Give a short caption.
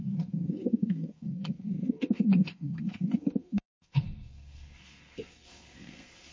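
Racing pigeons cooing in a breeding box.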